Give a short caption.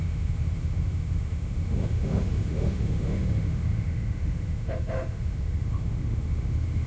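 Touring motorcycle riding at road speed: steady low engine rumble mixed with wind noise, heard from the rider's seat.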